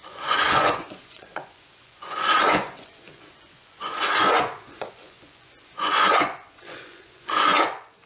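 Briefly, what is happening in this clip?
Large carving gouge hollowing the bowl of a mug carved from green birch.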